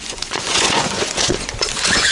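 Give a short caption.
Spinning fishing reel whirring in two long runs while a hooked fish is being played, with handling knocks and clicks in between.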